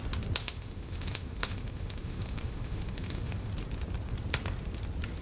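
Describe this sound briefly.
A wood fire burning, with a steady low rumble and frequent irregular crackles and pops from the burning wood.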